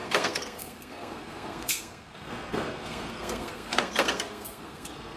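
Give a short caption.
Flywheel-driven mechanical punch press stamping sheet-metal lock plates.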